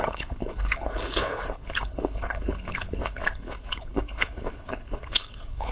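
Close-miked chewing of braised beef with tendon and fat: a quick run of short wet clicks and smacks from the mouth, with a longer noisy stretch about a second in.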